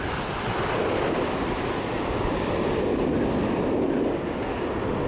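Small surf waves breaking and washing up the sand, with wind buffeting the microphone. The wash swells a little about a second in and again around three to four seconds in.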